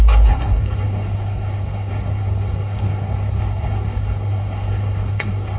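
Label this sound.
toothbrush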